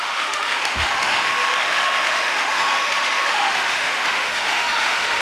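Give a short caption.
A congregation applauding.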